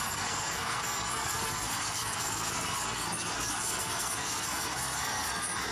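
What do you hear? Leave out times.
Many diesel tractor engines, crawler and wheeled tractors together, running steadily under load as they pull ploughs through the soil, a dense continuous engine noise.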